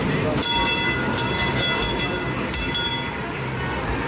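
Warning bell of a red heritage tram ringing in a rapid series of clangs, starting about half a second in and lasting about two and a half seconds, over the chatter of a pedestrian crowd.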